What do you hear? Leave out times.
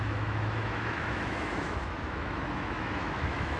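Steady road traffic noise, with a few short low thumps.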